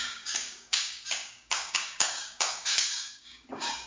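Sharp wooden clicks of abacus beads being flicked against each other and the frame, about two to three a second in an uneven rhythm, each ringing briefly, with a short gap a little after three seconds in.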